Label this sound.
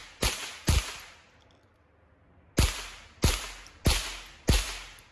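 rifle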